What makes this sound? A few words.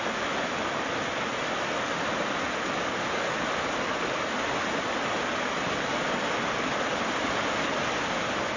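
stream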